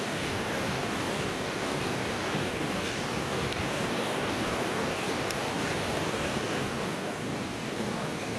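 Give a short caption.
A waterfall pours into a rock pool of a mountain river gorge with a loud, full rush of white water.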